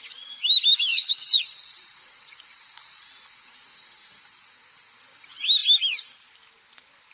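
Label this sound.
animal calls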